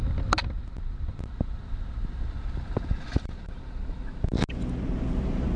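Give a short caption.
Car engine and road noise heard inside a moving car.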